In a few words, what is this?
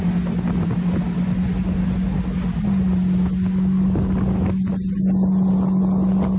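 boat engine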